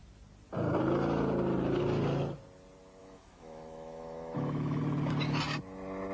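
Motorcycle-and-sidecar engine running hard as it rides along, with two loud spells: one about half a second in, and a second after a gradual build, about four and a half seconds in.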